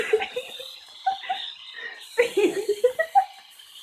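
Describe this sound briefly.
Corded electric epilator running with a steady high whir, with short irregular vocal sounds breaking over it.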